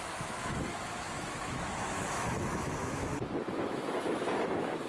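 MAN heavy truck diesel engines and tyres passing close by: a four-axle MAN tipper truck drives right past. About three and a half seconds in, the sound cuts to a MAN tractor unit with a curtainsider trailer approaching.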